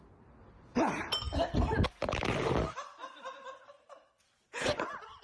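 A sudden loud startled shriek with clattering about half a second in, followed by laughter.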